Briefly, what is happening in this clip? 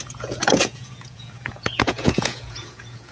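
Hens pecking at food scraps on concrete: irregular sharp taps and clicks of beaks striking the ground and the food.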